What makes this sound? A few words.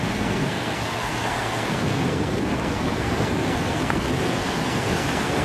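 ocean waves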